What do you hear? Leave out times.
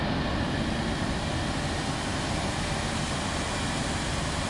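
Claas Lexion 780 TT combine harvester running while threshing barley, a dense steady machine noise.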